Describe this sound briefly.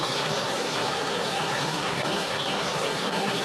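Steady rush of river water flowing over a shallow riffle.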